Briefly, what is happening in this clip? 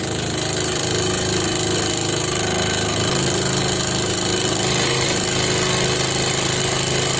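Einhell hobby scroll saw running steadily without a blade, its motor and reciprocating arms making a loud, even mechanical buzz.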